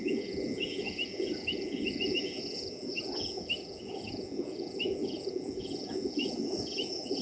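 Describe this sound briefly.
Night chorus of crickets and other insects: a steady high trill with rapid, repeated short chirps, over a low steady background rush.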